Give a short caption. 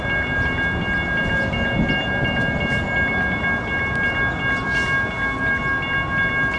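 Railroad crossing bells ringing steadily throughout, the crossing held activated while the light rail trains turn around, with the rumble and low hum of a light rail train running.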